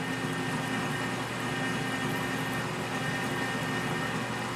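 Metal lathe running steadily while a reamer cuts in the bore of a spinning stainless steel part, the final reaming pass that brings the hole to size.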